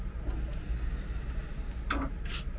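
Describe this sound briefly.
Screwdriver turning a screw into a plastic charger case.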